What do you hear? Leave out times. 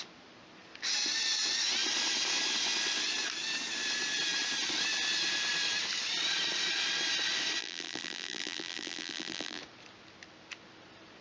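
Lego Technic bulldozer's electric motors and gear train whining as it is driven by remote control. It goes in stop-start spurts.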